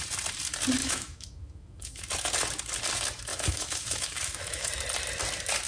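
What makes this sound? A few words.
plastic packaging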